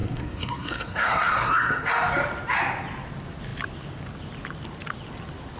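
A dog barks three times in quick succession between about a half and two and a half seconds in. Small clicks throughout come from a pit bull chewing a raw whole chicken.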